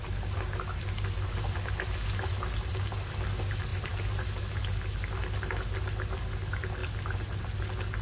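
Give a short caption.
Pork belly slices frying in a shallow pan of oil thickened with flour, a steady soft sizzle with many small crackles. The flour is stirred in to keep the oil from spattering, and wooden chopsticks give an occasional tick against the pan.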